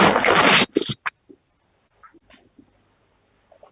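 A brief, loud rustling noise in the first second, with a couple of short faint crackles after it, then near silence.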